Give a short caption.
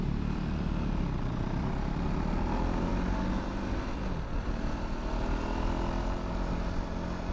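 Motorcycle engine on the move, revving up and easing off several times so that its pitch rises and falls in long sweeps, over a steady low rush of wind.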